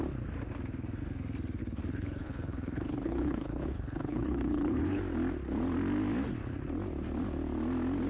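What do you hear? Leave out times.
Motorcycle engine on a forest trail ride, revving up and easing off over and over as the throttle is worked.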